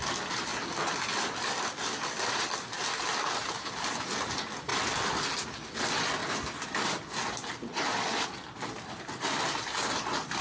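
Black plastic mailer bag and plastic packaging rustling and crinkling as a child rummages in it and pulls things out, in uneven bursts with a few sharper crackles.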